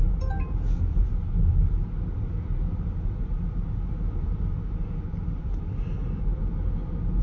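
Steady low rumble of road and engine noise inside the cabin of a 2020 Chevrolet Equinox while it is being driven.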